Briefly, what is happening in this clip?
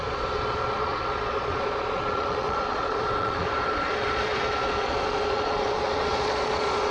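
Boeing 737 MAX 8's CFM LEAP-1B turbofan engines at taxi power.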